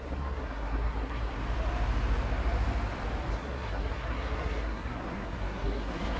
Waiting for a police siren, but there were none.